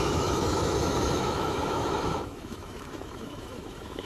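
Backpacking gas-canister stove burning with a steady rushing hiss under a pot of boiling water, then cut off abruptly about two and a half seconds in, leaving a much quieter background.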